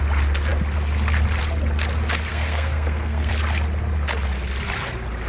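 A small fishing boat's engine running slowly, a steady low hum that drops away near the end, with a few sharp knocks.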